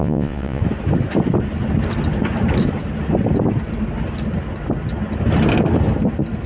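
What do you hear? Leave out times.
Engine and road rumble inside the cabin of a Nissan driving along a rutted dirt track, with frequent short knocks and rattles as it jolts over the bumps.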